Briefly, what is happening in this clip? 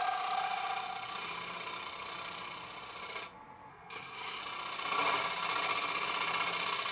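A gouge cutting a thin, microwave-dried alder plate turning on a wood lathe, the cut squealing with a steady high tone and chattering as the thin piece vibrates.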